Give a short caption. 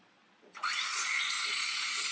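A few light clinks and knocks as the milk pitcher is handled.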